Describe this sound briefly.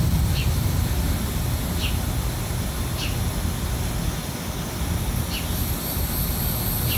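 An old ceiling fan running, with a low steady hum and whoosh from its motor and blades.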